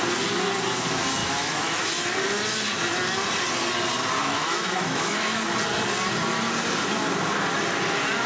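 A field of 125 cc two-stroke racing kart engines running together on the track. Several engine notes overlap, each rising and falling as the karts accelerate and lift through the corners.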